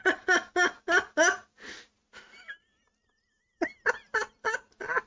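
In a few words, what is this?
laughter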